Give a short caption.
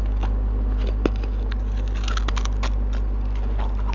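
Close-miked biting and chewing of a fired terracotta clay pot: irregular sharp cracks and gritty crunches as pieces are bitten off and ground between the teeth.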